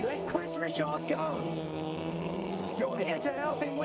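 Touring car engines running steadily at high revs on the race broadcast, under a commentator's voice that pauses for about a second in the middle.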